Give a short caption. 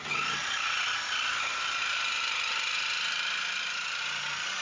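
Corded reciprocating saw cutting through a car's exhaust pipes ahead of the mufflers for a muffler delete, running at a steady speed.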